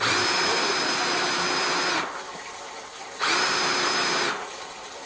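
An electric drain-cleaning machine's motor runs in two bursts, about two seconds and then about one second, each with a steady whine and stopping abruptly.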